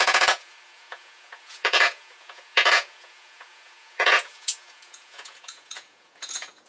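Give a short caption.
Cordless drill-driver run in about six short bursts, each a fast rattle of clicks, driving screws into a wooden chest to fasten a forged handle.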